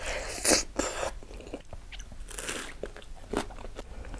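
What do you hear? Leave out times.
Close-miked eating sounds of a handful of palak paneer and rice being eaten by hand: wet chewing and mouth clicks, with several louder crunchy bites spaced through.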